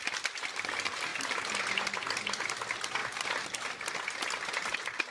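Audience applauding: a dense, steady patter of many hands clapping at the end of a ballet number.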